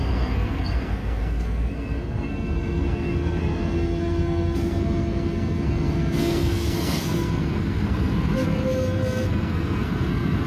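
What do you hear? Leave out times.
Freight train with railroad cars rolling on the rails, wheels squealing, over a steady low diesel rumble.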